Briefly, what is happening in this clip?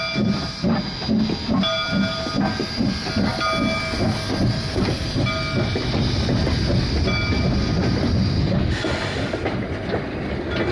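Soo Line 1003, a 2-8-2 Mikado steam locomotive, chuffing as it pulls past, its exhaust beats coming steadily faster as it picks up speed, with a steady hiss of steam.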